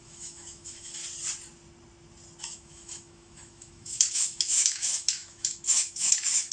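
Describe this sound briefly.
Aerosol spray-paint can being shaken in several spells.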